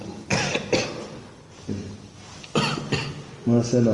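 A man coughing: two short coughs about half a second apart about a second in, then two more near three seconds.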